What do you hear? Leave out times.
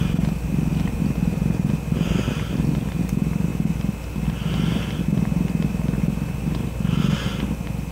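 Mother cat purring steadily while nursing her newborn kittens.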